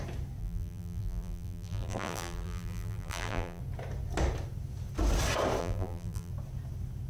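A computer monitor and its cables being handled on a workbench: a handful of short knocks and rustles, the loudest with a low thump about five seconds in, over a steady low hum.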